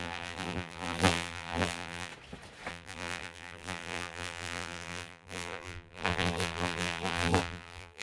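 Aluminium foil crinkling and crackling as it is folded and scrunched around a rotisserie lamb leg, an irregular run of crackles with a few louder crunches.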